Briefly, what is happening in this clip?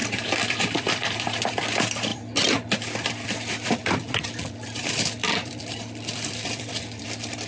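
Packaging and bakeware being handled: a cardboard box and a plastic bread bag crinkling, with irregular clicks and knocks as slices of Texas Toast are laid on a foil-lined metal sheet pan.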